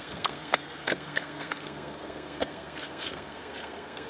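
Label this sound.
dough slapping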